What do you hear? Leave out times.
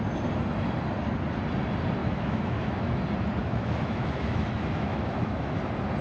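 Freight train of boxcars and tank cars rolling steadily past: a constant rumble of wheels on rail, with short high wheel squeals now and then.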